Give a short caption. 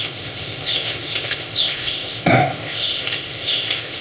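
Scissors snipping through magazine paper in a series of short cuts.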